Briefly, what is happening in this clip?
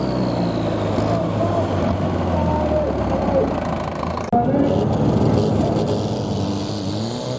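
Diesel farm tractor engine under full load pulling a sled.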